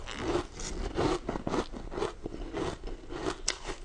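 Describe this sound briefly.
A person biting and chewing crunchy frozen food, close to a lapel microphone: a dense run of small crunches and chewing sounds with no let-up.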